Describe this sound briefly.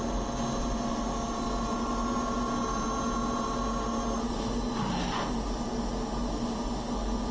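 Five-axis CNC milling machine running.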